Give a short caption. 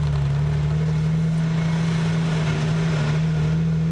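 BMW 335i's twin-turbo N54 straight-six through an Eisenmann race exhaust, heard from inside the cabin, droning at low revs while the car creeps along.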